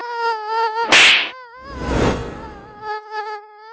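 Mosquito buzzing: a high, thin whine whose pitch wavers slightly as the insect flies. Two noisy bursts cut across it, a very loud sharp one about a second in and a softer one around two seconds in.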